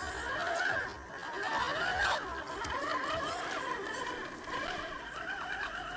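Whine of an RC crawler's 55-turn electric motor and gears, its pitch rising and falling again and again with the throttle.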